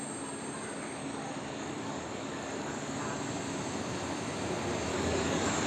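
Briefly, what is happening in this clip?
Electric locomotive and passenger coaches running past at close range, the rumble and rattle of wheels on the track growing louder as the train draws level.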